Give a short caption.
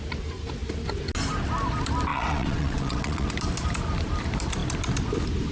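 Irregular sharp clicks and ticks, sometimes several in quick succession, over a low steady rumble, with faint bird chirps in the background.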